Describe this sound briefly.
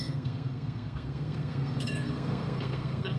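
Metal spoon and fork clinking against a ceramic plate several times during eating, over a steady low rumble of street traffic.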